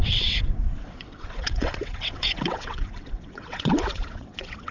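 Hooked trout thrashing and splashing at the water's surface beside a float tube: a splash, then a string of small water plops and drips, the loudest about four seconds in.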